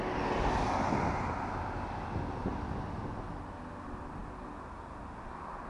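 Street traffic: a car passes on the road, its engine and tyre noise swelling about half a second in and then fading away.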